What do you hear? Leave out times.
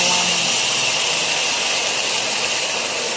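Thin slices of raw pork sizzling as they go into a hot pan.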